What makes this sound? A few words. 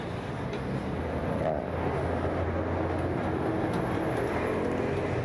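traffic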